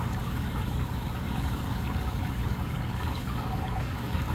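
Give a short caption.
Vortex water fountain running: water swirling and trickling steadily in a glass jar, with a steady low hum underneath.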